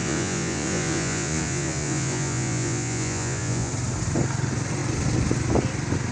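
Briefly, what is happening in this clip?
Small motorcycle engine running steadily at an even pitch, heard from the rider's seat as it is ridden along a rough, muddy dirt track.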